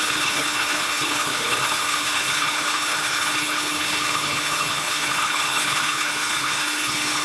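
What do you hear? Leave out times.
WS-600 window-cleaning robot running: its suction fan motor whirs steadily with a constant hum, holding the robot against the board as it crawls across it.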